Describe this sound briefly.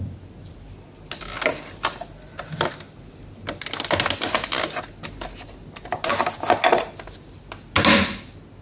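Clicks and rattles from the plastic and metal case of a 1979 National Panasonic mini TV being handled, with two runs of quick rattling clicks.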